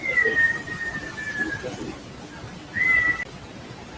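Two faint, high-pitched animal cries in the background. The first is long and falls slowly in pitch; the second is short and comes about three seconds in.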